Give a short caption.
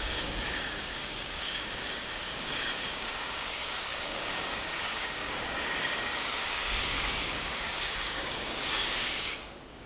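8 kW fiber laser cutting mild steel with high-pressure compressed air as the assist gas: a steady, loud hiss of the air jet at the cutting head.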